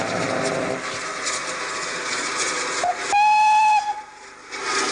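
Steam whistle of the Great Western Railway King-class locomotive King Edward I: about three seconds in, a quick short toot, then one steady high whistle blast lasting under a second, over a steady background of noise.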